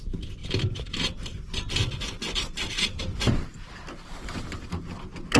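Rapid, irregular rustling, scraping and clicking as wire and a tool bag are handled and rummaged through, with one sharper knock about five and a half seconds in.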